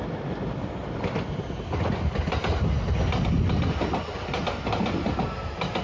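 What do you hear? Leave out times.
JR West 227 series electric local train passing.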